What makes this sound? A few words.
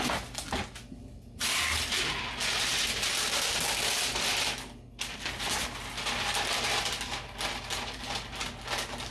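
shrink wrap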